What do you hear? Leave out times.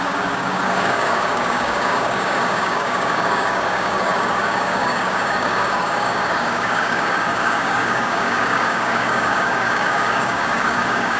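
Kearney & Trecker horizontal milling machine running a roughing slab mill on its arbor, steadily cutting the top face of a power hammer cross head: the machine's drive hums while the cutter chews through the metal.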